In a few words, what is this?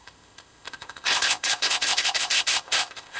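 camera shutter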